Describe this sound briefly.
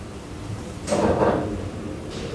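Schindler hydraulic elevator.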